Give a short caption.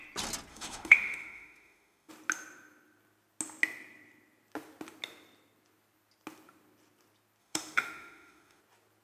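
Slideshow soundtrack.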